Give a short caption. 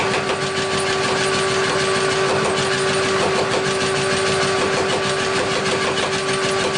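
A 75 kg belt-driven power hammer pounding red-hot steel in rapid, even blows over a steady hum, easing off briefly a couple of times.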